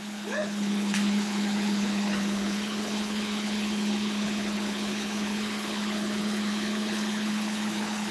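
Countertop blender motor running steadily, a constant whirring hum, while a smoothie is blended; a small click about half a second in.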